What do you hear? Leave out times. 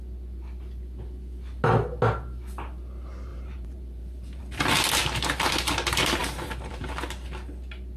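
Grated mozzarella being handled and sprinkled by hand over a pizza on a baking tray.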